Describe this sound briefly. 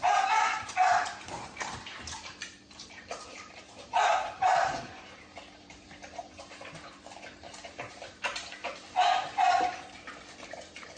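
A dog barking in four short runs of two to four barks each, over the small clicks and chewing of a large dog eating from a stainless steel bowl.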